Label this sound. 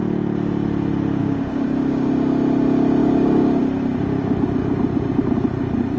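motorcycle exhaust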